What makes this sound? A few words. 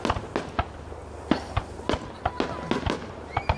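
fireworks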